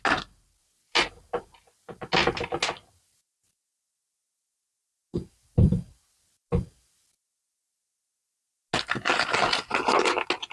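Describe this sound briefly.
Plastic packaging of a pack of Barbie doll shoes handled and pulled open by hand: separated bursts of crinkling, crackling plastic with knocks and thunks.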